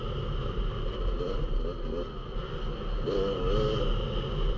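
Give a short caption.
Yamaha YZ250 motocross bike's engine heard from on board while riding, its pitch rising and falling over and over as the throttle is opened and closed.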